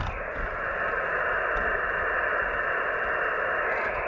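Steady hiss of 20-metre band noise from a Yaesu FT-891 HF transceiver's speaker on single-sideband receive. The receiver is open and listening for a reply after a CQ call.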